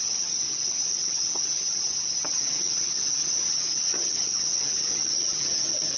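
Crickets chirring steadily in a high, unbroken band, with a few faint clicks about one, two and three and a half seconds in.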